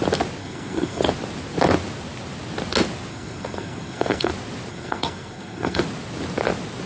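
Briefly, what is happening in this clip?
A dog gnawing a Nylabone chew bone: irregular sharp clicks and crunches of teeth on the bone.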